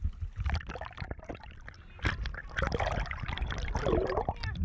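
Sea water splashing and gurgling around the camera as swimmers move at the surface, with bubbly gurgling as it goes under; irregular splashes throughout.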